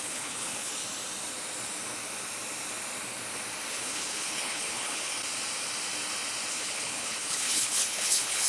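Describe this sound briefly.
Steady background hiss.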